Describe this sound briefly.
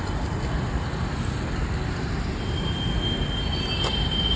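Steady low rumble of road traffic and vehicles.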